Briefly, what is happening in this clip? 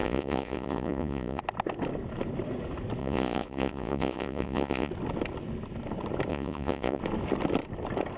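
Mountain bike ridden fast over a rough dirt trail, picked up through a handlebar camera mount: a continuous rumble and rattle of the frame and tyres, broken by frequent sharp knocks from bumps.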